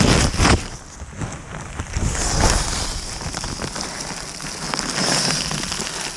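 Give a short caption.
Crackling patter of freezing rain on rain gear and tarp, mixed with the rustle of a rain jacket as hammock suspension cord is handled.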